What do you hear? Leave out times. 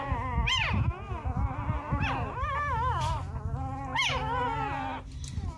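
Newborn Labrador puppies crying and whimpering: a string of high, wavering squeals, about seven sharp cries, with softer whining in between.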